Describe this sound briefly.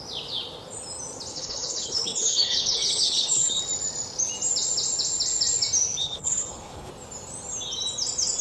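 Birds chirping.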